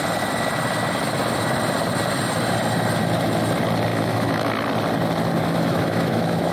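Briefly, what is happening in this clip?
Mil Mi-8 helicopter taxiing on the ground with its twin turboshaft engines running and main and tail rotors turning: a steady loud rotor and engine roar with a high, even turbine whine.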